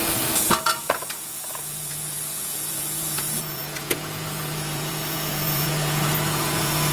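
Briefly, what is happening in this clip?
Automatic padlock drilling machine running: a steady spindle-motor hum with the noise of the drill cutting into padlock bodies.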